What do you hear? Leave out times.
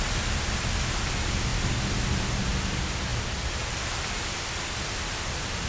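Wind gusting and rushing through trees and leaves, a steady hiss.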